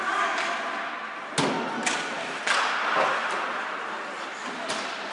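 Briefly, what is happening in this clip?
Ice hockey game in a rink: a continuous din of skates, sticks and distant voices of players and spectators, broken several times by sharp thuds and slams of pucks and players hitting the boards and glass.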